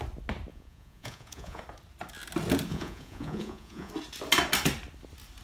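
Footsteps on a hardwood floor and phone handling noise: scattered knocks and clicks, with two louder spells of rustling near the middle.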